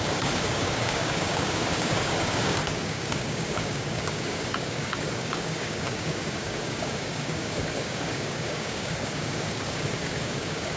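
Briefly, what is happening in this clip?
Steady rushing of running water.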